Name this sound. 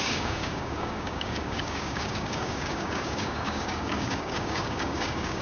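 hand tools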